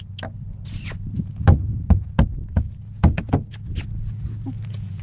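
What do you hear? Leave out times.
A horse's hooves striking the boards of a wooden bridge obstacle as it steps across.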